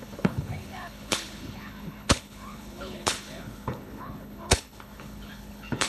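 Handheld Roman candle firing its shots: a sharp pop about once a second, with two in quick succession near the end.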